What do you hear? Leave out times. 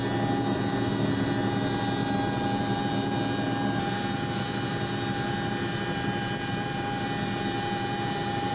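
CH-47 Chinook helicopter heard from inside its cargo cabin: engines and rotors running with a steady drone and a high, constant whine.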